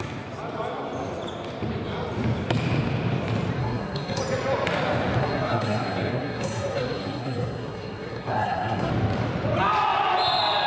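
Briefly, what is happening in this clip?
Indoor futsal play in a sports hall: the ball being kicked and bouncing on the wooden court, with a few sharp knocks, under players' echoing shouts.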